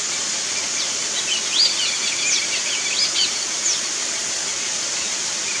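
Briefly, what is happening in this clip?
Steady outdoor hiss with scattered short, high bird chirps and calls.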